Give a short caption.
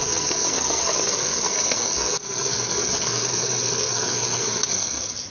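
Countertop electric blender (National Super Blender) running, its motor chopping fresh red peppers into a liquid.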